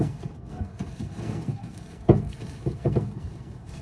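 Household items being handled and set down, giving a few light knocks and clatters, the loudest about two seconds in.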